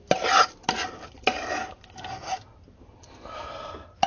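A metal spoon scraping thick miso rice porridge out of a saucepan into a bowl, in several short strokes and then a softer, longer one, with a sharp knock near the end.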